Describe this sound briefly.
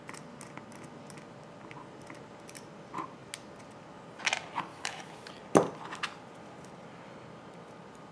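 Small metal clicks and taps as a hex key works the head screws of a model four-stroke glow engine and the metal parts are handled. They come scattered.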